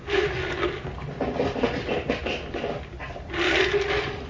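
A person drinking from a plastic cup, with gulping and breathing sounds in two stretches: about half a second in and again near the end.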